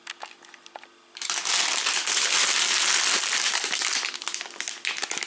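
Plastic bag of marshmallows crinkling as it is handled and turned over: a few soft crackles, then about a second and a half in a loud, dense crinkling for roughly three seconds, fading back into scattered crackles.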